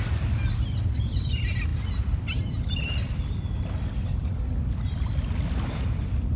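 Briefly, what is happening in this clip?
Birds chirping and calling over a steady low rumble, with short soft clicks of small waves lapping at a pebble shore.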